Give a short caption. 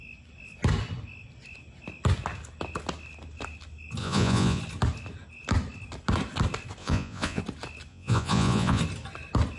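Crickets chirping in a steady, fast, even pulse. There are a few single thuds early on.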